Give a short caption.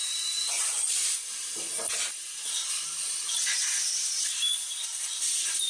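Compressed-air blow gun hissing in repeated short bursts as a cylinder head is blown off.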